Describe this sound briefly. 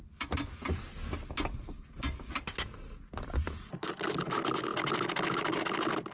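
Steel sockets and hand tools clinking and clattering while someone rummages for a 10 mm socket. Scattered knocks and clicks come first.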